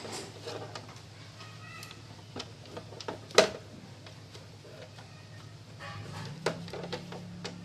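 Plastic clicks and knocks from handling a mixer grinder's open base and its overload reset switch as the switch is fitted back in, with one sharp click about three and a half seconds in and a few lighter ones near the end.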